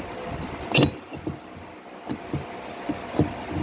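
Knocks and clanks of a rubber engine mount being handled and fitted against a welded steel mount bracket, with one sharp metal clank about a second in and a few lighter knocks after it.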